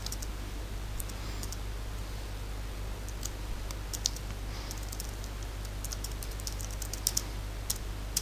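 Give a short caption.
Computer keyboard keys clicking in irregular runs as code is typed, over a steady low hum.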